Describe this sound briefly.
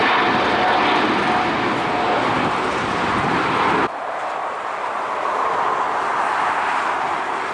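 Jet airliner engines at takeoff power: a Boeing 777's roar builds and holds as it climbs out, with a slowly falling whine.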